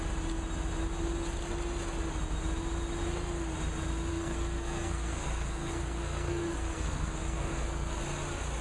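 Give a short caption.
Riding lawn mower's engine running steadily at speed, a constant hum that wavers slightly in pitch, with wind rushing over the microphone.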